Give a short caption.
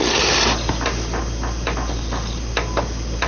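Handling noise: scattered light plastic clicks.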